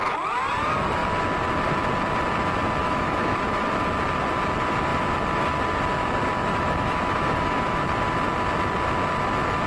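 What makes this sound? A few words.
model airplane motor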